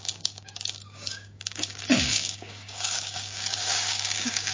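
Hands sifting and scooping small plastic bean bag filling pellets in a plastic bowl: a rustle of many pellets clicking against each other and the bowl, scattered at first and denser from about two seconds in.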